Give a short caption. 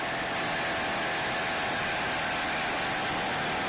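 Small two-stroke engine on a motorized bicycle running steadily under way at cruising speed, over a loud rush of noise.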